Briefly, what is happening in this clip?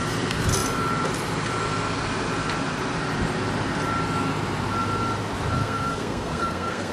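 A vehicle's reversing alarm beeping, one steady tone repeating in an even rhythm, over a low engine rumble and outdoor background noise.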